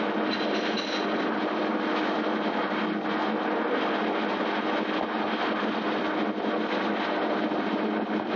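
Deckel Maho DMU 65 five-axis CNC machining centre milling under flood coolant: a steady hiss of coolant spray and cutting over a steady low hum. One sharp click about four and a half seconds in.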